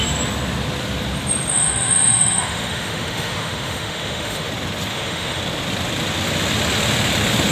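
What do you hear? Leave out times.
City street traffic, vehicles running past steadily.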